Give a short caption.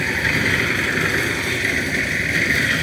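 An engine running steadily.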